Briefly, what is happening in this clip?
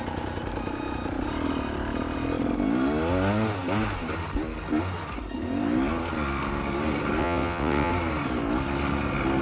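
Enduro motorcycle engine revving hard on a steep dirt climb, its pitch rising and falling again and again as the throttle is worked.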